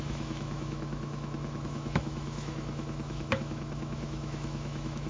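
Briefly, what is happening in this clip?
Fingers and long nails squeezing, scratching and tapping a soft foam squishy toy for ASMR, giving scattered soft crackles and sharp clicks.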